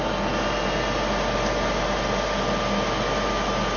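Steady whirring hum of an automatic book-scanning machine's suction and blower fans, an even rush of air with a faint steady tone over it.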